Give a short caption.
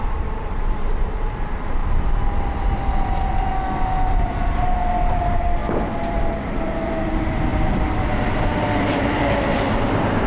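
Meter-gauge electric train running close by.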